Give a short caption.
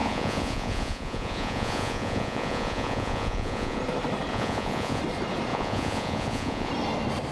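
A container freight train passing, hauled by an EH200 electric locomotive: the steady noise of the Koki container flatcars' wheels running on the rails as the wagons roll by.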